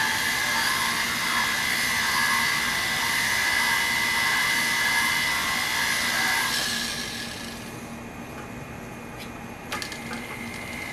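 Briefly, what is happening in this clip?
Jeweller's flex shaft running a bur inside a blue carving-wax ring: a steady high whine with a grinding hiss.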